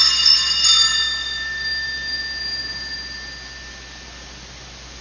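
Altar bells rung at the elevation of the consecrated host: a set of small bells shaken, with a second shake about half a second in, the ringing dying away over the next few seconds.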